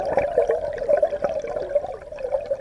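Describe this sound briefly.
Water rushing and gurgling as picked up by a submerged camera.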